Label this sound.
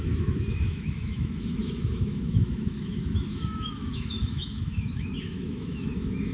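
golf club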